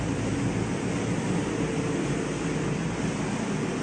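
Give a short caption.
High-speed ferry under way: steady rushing of the churning wake water at the stern, with the low steady drone of the boat's engines underneath.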